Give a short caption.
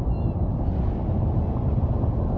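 Dark ambient drone.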